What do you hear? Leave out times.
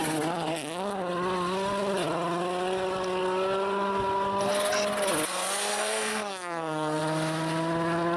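Rally cars' engines at full throttle, pitch climbing through each gear and dropping at the shifts, across several back-to-back passes.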